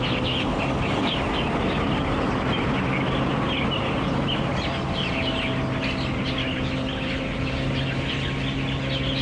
Sec., Shanxi Rd., Taitung City - Birdsong
Lawn mower, The weather is very hot, Birdsong
Zoom H2n MS +XY
Taitung City, 博物館路10號, September 2014